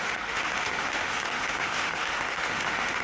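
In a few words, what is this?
applause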